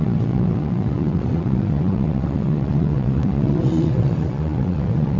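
A steady low mechanical hum, with a faint click about three and a half seconds in.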